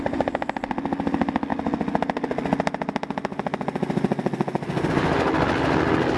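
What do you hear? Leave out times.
Helicopter rotor chop and engine running.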